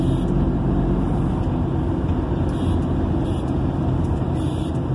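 Vehicle engine running steadily at low speed while driving, heard from inside the cab.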